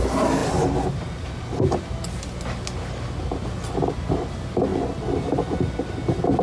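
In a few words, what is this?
handling noise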